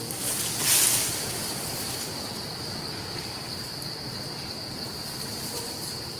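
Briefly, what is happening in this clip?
Forest ambience of insects chirring on one steady high note.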